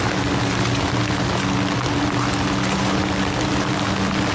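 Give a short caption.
Fine crackling and rustling of footsteps through dry leaf litter and brush, with many small scattered clicks.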